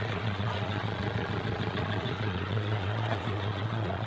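Pickup truck engine idling close by: a steady low hum that holds level throughout.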